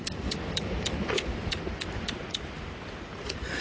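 Wind rumbling on the microphone by the sea, with a run of faint sharp clicks, about four a second.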